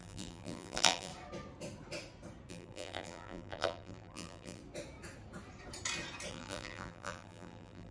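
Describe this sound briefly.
Hand tool clicking and clinking against a motorcycle's metal top rack and its mounting bolts as the rack is tightened down: irregular light metal clicks.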